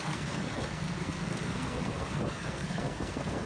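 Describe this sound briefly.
Motorcycle engine running at road speed, a steady low drone under road noise.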